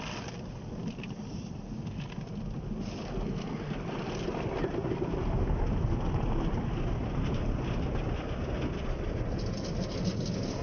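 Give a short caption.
Automatic car wash heard from inside the car's cabin: water and foam spraying and splashing over the windscreen.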